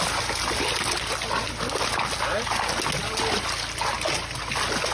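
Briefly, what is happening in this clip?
Many milkfish thrashing and splashing in shallow pond water as they are crowded in a harvest net: a continuous patter of many small splashes, with people talking.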